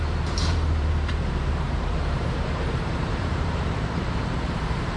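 Car engine running with a steady low hum that gives way to a rougher rumble about two seconds in. A brief hiss comes about half a second in.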